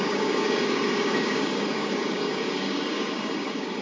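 Steady background noise with a faint hum, unchanging throughout.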